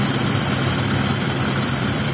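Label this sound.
steam engine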